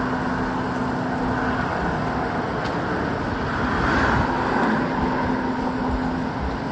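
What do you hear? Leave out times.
Gusty wind and rain shower noise with a steady low engine hum from a nearby vehicle underneath.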